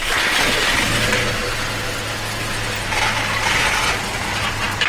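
Car on a wet road: a steady low engine hum, with tyre hiss swelling twice. A brief clatter of clicks comes near the end.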